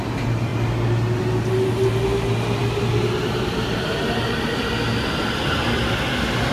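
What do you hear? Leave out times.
Electric commuter train pulling away from the platform: the whine of its traction motors and inverter rises slowly in pitch as it picks up speed, over a steady low hum.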